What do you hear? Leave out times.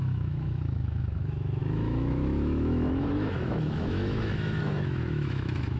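Honda CRF110 pit bike's small single-cylinder four-stroke engine, heard from on board, revving up and backing off over and over as it is ridden round a dirt track.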